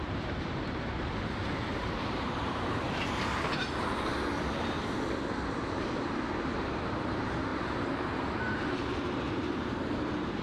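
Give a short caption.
Freight cars of a slow-moving train rolling over yard track, with clicks from the wheels crossing rail joints and a continuous rail rumble.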